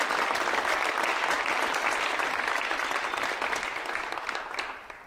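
Theatre audience applauding after a ballet variation ends, the clapping dying away near the end.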